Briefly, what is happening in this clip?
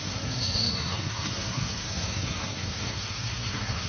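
Steady rain falling on forest foliage, an even hiss with a low rumble underneath.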